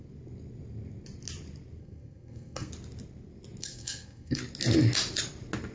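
Sharp scissors cutting through cooked crab shell. A few scattered snips come first, then a run of loud crunching cuts in the second half.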